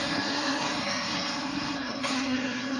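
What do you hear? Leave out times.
Electric motor and propeller of a small RC model plane whining as it comes in to land.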